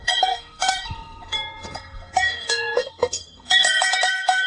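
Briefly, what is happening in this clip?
Hand-held Swiss cow bells being rung by shaking, the clapper striking the bell so it rings with long, clear tones. A few separate strokes come first.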